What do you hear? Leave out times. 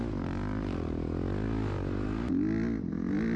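Honda CRF450R dirt bike's single-cylinder four-stroke engine revving hard under load up a sand dune, its pitch rising and falling with the throttle and gear changes.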